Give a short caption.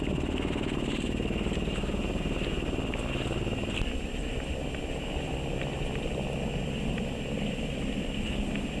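Wind rumbling and buffeting on the camera's microphone, in gusty stretches.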